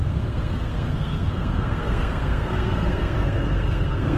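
Road noise from a motorcycle ride through slow, congested traffic: a steady low rumble of engine and surrounding cars.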